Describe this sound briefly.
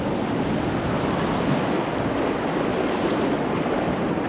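Whitewater rushing steadily in river rapids, heard from a kayak on the water, with wind gusting on the microphone now and then.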